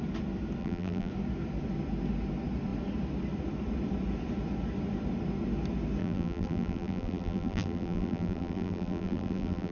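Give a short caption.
Steady low rumble in the cabin of a Boeing 737-700 taxiing, from its CFM56-7B engines at taxi power and the wheels rolling along the taxiway, with a couple of brief faint knocks.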